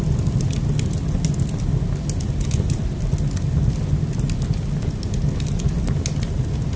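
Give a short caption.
Steady low roar of a fire with scattered sharp crackles and pops.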